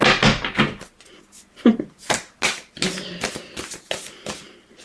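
A deck of oracle cards being shuffled by hand, a string of irregular sharp snaps and flicks as the cards are cut and riffled.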